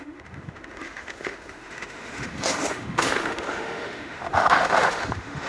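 Varla Eagle One dual-motor electric scooter riding across a grass lawn, tyre and ride noise with two loud rushes of noise, about three seconds in and again around five seconds in.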